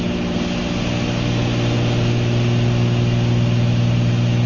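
Cessna 310Q's twin six-cylinder Continental piston engines and propellers droning steadily in cruise flight, heard from the cockpit.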